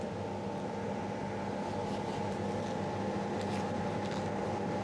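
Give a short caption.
Steady drone of a commercial kitchen's extraction or ventilation fan, a hum with several fixed tones, slowly getting louder. Over it come a few faint light clicks as the thick peel of a pomelo is scored and pulled away.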